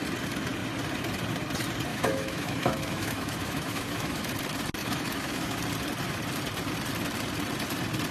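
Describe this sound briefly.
Automatic paper-straw group wrapping machine running, a steady mechanical clatter and hum.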